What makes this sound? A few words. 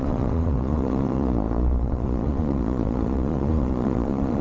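paramotor engine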